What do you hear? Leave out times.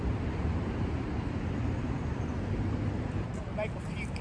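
Low, steady outdoor rumble on a riverbank.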